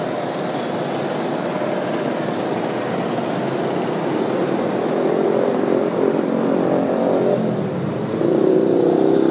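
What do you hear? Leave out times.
Street traffic on a busy city road: a steady wash of engines and tyres.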